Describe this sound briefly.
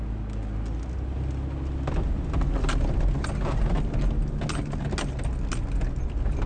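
Off-road vehicle's engine running at low speed with a steady low drone as it crawls over a rocky wash.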